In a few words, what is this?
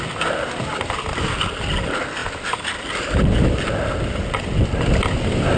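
wind noise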